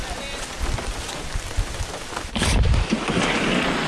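Heavy rain falling steadily. About two and a half seconds in there is a low thump, after which the rain is fainter.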